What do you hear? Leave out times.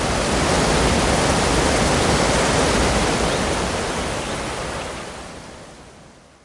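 Steady rush of water tumbling over a small stone weir into a woodland stream.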